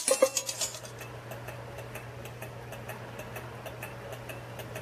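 Small Stirling engine running off the heat of a wood-burning stove, making fast, even ticking over a low steady hum.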